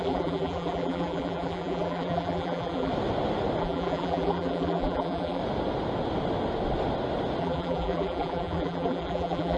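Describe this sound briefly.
Steady rush of ocean surf washing against the rocks, mixed with wind on the microphone.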